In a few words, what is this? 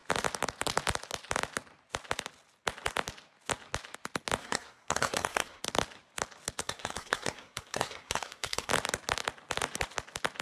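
firecracker string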